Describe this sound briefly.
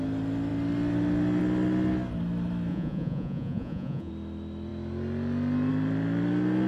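Motorcycle engine accelerating hard through the gears: the pitch climbs and drops sharply at each gear change.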